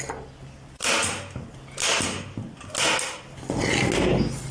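Hand rubbing a small wooden piece with a pad on a workbench: three quick scratchy strokes about a second apart, each fading fast, then a longer stretch of rubbing near the end.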